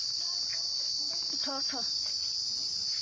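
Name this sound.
insects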